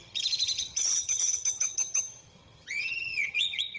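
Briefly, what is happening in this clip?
Caged songbird singing in loud phrases of rapid, repeated high notes and trills, with a few slurred whistles, broken by short pauses.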